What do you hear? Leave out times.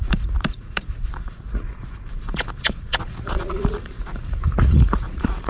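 Missouri Fox Trotter's hooves clip-clopping on a paved road as the horse moves on, in irregular sharp hoofbeats over a low rumble.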